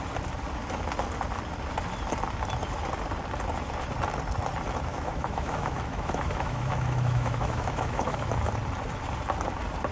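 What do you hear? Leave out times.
Footsteps crunching on a gravel path at a walking pace, many small irregular crunches, over a low rumble.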